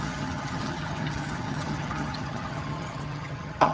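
Onion and tomato masala sizzling steadily in oil in a cooking pot, with a sharp clack near the end.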